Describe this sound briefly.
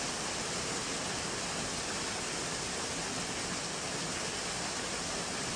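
Small waterfall on a rocky stream, water pouring steadily over the rocks into the pool below with an even rushing noise.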